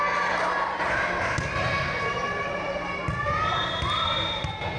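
A volleyball smacking on a hardwood gym floor and against hands, four sharp hits a second or more apart, over steady chatter of players echoing in the gymnasium.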